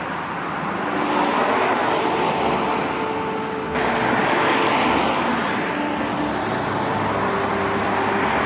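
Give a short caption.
Road traffic on a wet, slushy street: a steady hiss of car tyres on wet asphalt.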